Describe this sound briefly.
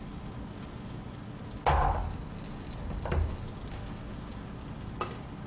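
Pajeon (Korean scallion pancake) frying in a pan, with a steady sizzle.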